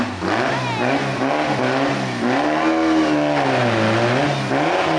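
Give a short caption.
Off-road trial buggy's engine revving up and down again and again as it works through deep ruts and over dirt mounds.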